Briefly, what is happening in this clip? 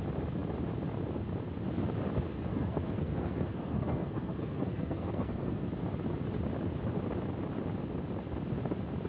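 Wind buffeting the microphone of a moving motorcycle, with the motorcycle's engine running steadily underneath.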